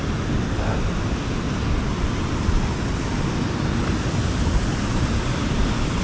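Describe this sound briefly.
Glacial meltwater stream rushing steadily, growing slightly louder.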